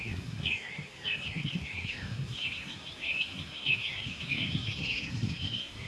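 A small songbird singing short chirps and warbled phrases, breaking into a fast run of notes in the middle, over low, uneven gusts of wind buffeting the microphone.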